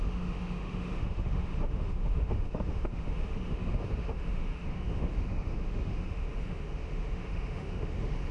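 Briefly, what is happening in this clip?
Wind buffeting the microphone, with a low steady drone of ship and boat engines underneath.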